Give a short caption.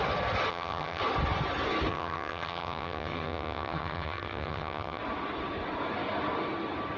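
Aérospatiale SA341G Gazelle helicopters flying away, their rotor and turbine noise carrying a steady whine and slowly fading as they recede.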